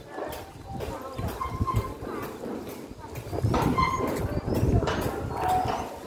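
Metal gate being unlatched and swung open: a run of clanks and knocks, heaviest around the middle and later part as the leaves swing.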